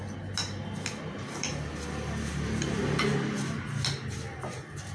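Steel spoon stirring damp semolina in a glass bowl: a few faint, irregular clicks as the spoon taps the glass, with a soft rustle of the grains between them.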